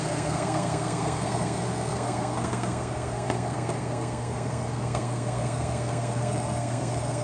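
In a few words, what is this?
machine hum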